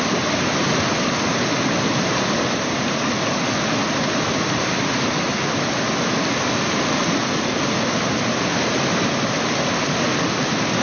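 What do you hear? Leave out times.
Mountain creek rushing over rocks in whitewater rapids: a loud, steady, unbroken rush of running water.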